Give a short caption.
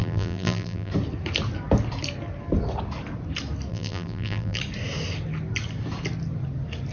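A person chewing and smacking, eating soft rice and curry by hand.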